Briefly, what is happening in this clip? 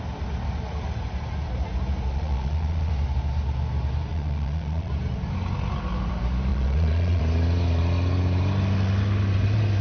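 Engines of wheeled armoured military vehicles running as they drive past on a dirt track.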